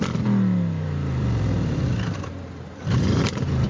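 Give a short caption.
Audi RS 7's 4.0-litre twin-turbo V8 revved with the car in Park.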